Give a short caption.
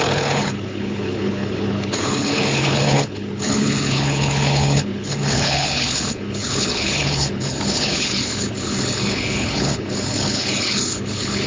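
Wood lathe running with a steady motor hum while a turning gouge cuts a spinning mahogany blank, a rasping hiss of shavings that rises and falls as the tool moves along the wood.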